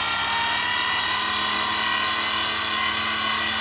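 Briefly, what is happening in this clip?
Levin 8mm jeweler's lathe running on its variable-speed Hamilton Beach motor while turning a tiny pin: a steady, high motor whine with many overtones.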